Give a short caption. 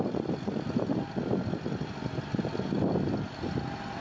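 Kubota tractor's diesel engine running under load as its front blade pushes and levels loose soil.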